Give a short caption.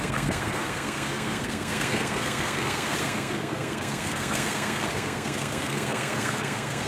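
Waves washing against the shore with wind buffeting the microphone, under the steady low drone of motorboat engines out on the water.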